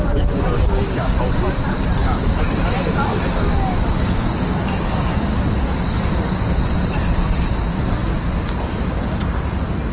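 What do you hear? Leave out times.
Outdoor waterfront ambience heard while walking: steady wind noise on the microphone.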